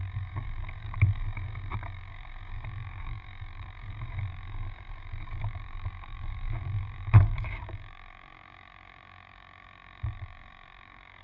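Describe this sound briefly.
Muffled handling noise from hands working at the nose of an electric RC plane that carries the camera: low rumbling and rubbing with a few knocks.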